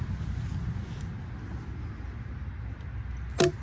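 A manual staple gun fires once with a single sharp snap about three and a half seconds in, driving a staple through carpet into a wooden trailer runner. Before it there are only a few faint clicks of the carpet and board being handled.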